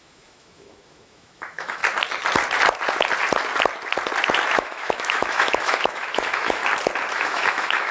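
Audience applauding, starting about one and a half seconds in after a brief near silence; a few nearby claps stand out sharply above the rest.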